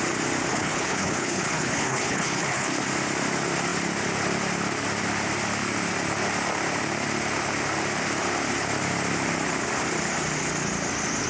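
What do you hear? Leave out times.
A Lockheed P-2 Neptune's Wright R-3350 radial piston engine runs steadily with its four-blade propeller turning.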